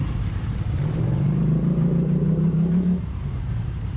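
Polaris Sportsman 850 ATV engine revving under load in a deep water crossing, its pitch climbing for about two seconds and then dropping back about three seconds in.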